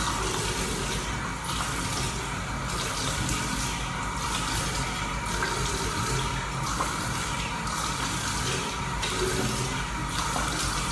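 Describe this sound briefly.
Tap water running into a bathroom sink with irregular splashing as soap lather is washed off a face with the hands.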